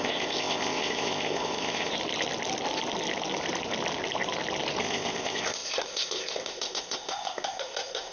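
Braised grass carp in thick sauce simmering in an open wok: a steady bubbling hiss. About five seconds in, it gives way to a quick run of sharp clicks lasting about three seconds.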